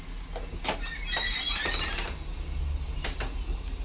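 Steady low hum inside a stationary New Routemaster bus, with a few light knocks and a brief high squeak about one and a half seconds in.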